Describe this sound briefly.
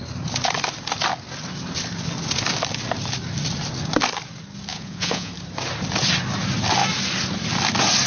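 Hands crumbling and squeezing lumps of dry sand-cement in a basin: a dense crunching and crackling.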